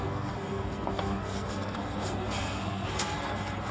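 Steady low hum of a multi-lane liquid packing machine, with a few sharp clicks and rustling as hands work the film through its rollers.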